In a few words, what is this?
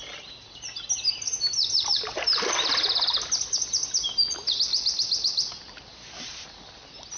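songbird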